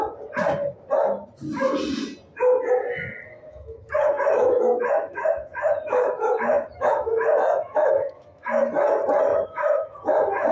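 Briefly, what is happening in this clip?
Shelter dogs barking in their kennels.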